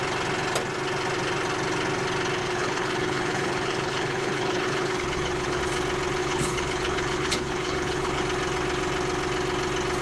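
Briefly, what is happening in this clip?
John Deere 5055E tractor's three-cylinder diesel engine idling steadily.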